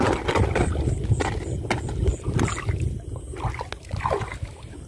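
Woven plastic sack crinkling and rustling as it is handled, with water splashing, as freshly caught fish are put into it. The crackling is densest in the first couple of seconds.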